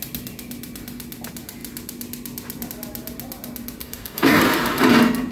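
Battery spark igniter of a Paloma gas cooktop clicking rapidly and evenly while the grill burner is being lit. A loud burst of noise comes about four and a half seconds in, and the clicking stops soon after.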